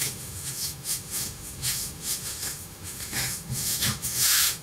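Hands rolling and shaping soft bread dough on a floured worktop: faint, irregular rubbing and brushing strokes, the strongest about four and a half seconds in.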